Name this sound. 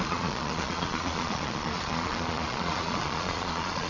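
freight train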